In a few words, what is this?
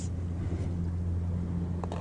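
boat engine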